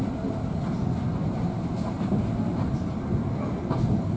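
Heritage railway carriage running along the track, heard from inside the carriage: a steady low rumble of wheels on rail with occasional faint clicks.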